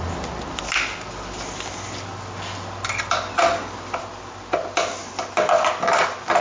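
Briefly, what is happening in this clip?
Small metal clicks and clinks of a steel bolt being set into an aluminium block and turned down with a folding hex key.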